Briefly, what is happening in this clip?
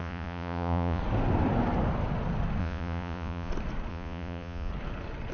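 Road traffic passing.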